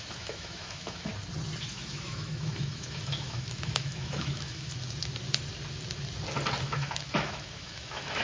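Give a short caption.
Chopped garlic sizzling in hot oil in a steel wok.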